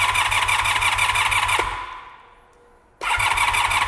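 Honda V45 Interceptor's V4 engine cranking over on its electric starter with a steady rhythmic churn, without catching. It stops about two seconds in, winds down, and cranks again about a second later.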